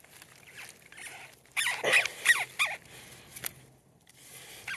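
Rubber Fernco coupling squeaking against the PVC pipe as it is worked by hand: a quick series of short, high, falling squeaks about two seconds in, then a single sharp click.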